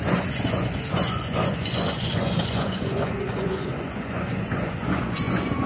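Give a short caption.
Railroad train rolling past, its wheels clicking over the rails with a steady rumble.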